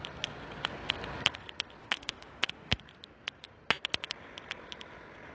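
City street background with a low traffic hum, broken by many sharp, irregular clicks and crackles, about two or three a second.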